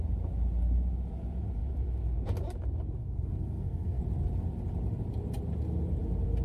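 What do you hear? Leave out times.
Nash Metropolitan's small four-cylinder engine running under way, heard from inside the cabin with road rumble; the engine pitch rises and falls as the car speeds up and slows.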